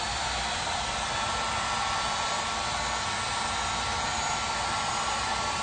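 Electric heat gun blowing steadily against a car's side panel to soften old trim adhesive: an even rush of hot air with a faint steady whine in it.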